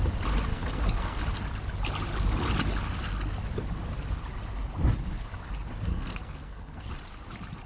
North Sydney Wharf - Violent water lapping at the wharf
Recorded with a pair of DPA 4060s with Earthling Design custom preamps into an H6 handy recorder